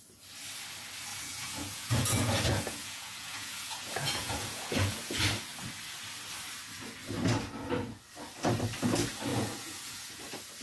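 Pencil scratching on paper in a run of drawing strokes, with several louder strokes that carry a dull knock.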